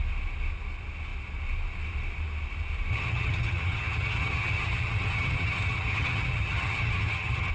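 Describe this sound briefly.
Wind buffeting the microphone of a camera mounted on the outside of a moving car: an uneven low rumble that swells and eases, over steady driving noise.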